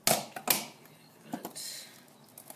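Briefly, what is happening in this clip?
Crumpled newspaper packing and a cardboard box being handled: irregular crackles, rustles and light knocks, a dozen or so spread unevenly.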